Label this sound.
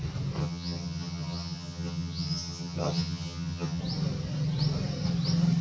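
bird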